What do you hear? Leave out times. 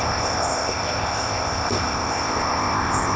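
Insects trilling in a steady, high-pitched chorus.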